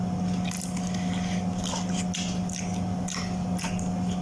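Mouth chewing with scattered short crunches and crackles of crispy fried chicken breading.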